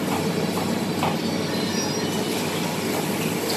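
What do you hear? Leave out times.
Steady mechanical hum and rumble of a kitchen extractor hood over a stove, with three short clinks spread through it, the first the loudest.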